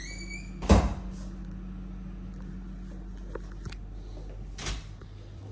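An interior door creaks with a rising squeak, then shuts with a loud bang about half a second in. A softer knock follows about four and a half seconds in as a cupboard door is opened. A steady low hum runs underneath.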